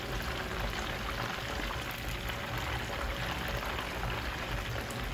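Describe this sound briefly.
Croaker fish pieces, put in from frozen, frying in shallow oil over low heat: a steady bubbling sizzle with fine crackling. The melting ice on the fish is what keeps the oil bubbling.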